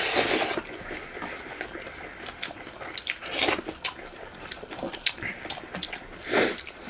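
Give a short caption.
Close-miked mukbang eating sounds: wet chewing, lip smacking and fingers squelching through rice and curry, heard as a string of small clicks and pops.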